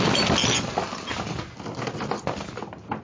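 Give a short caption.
A paper gift bag tipped out onto a bed.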